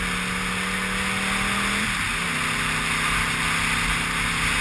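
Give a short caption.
Sport motorcycle engine running steadily under load on a climb, with wind rushing over the microphone.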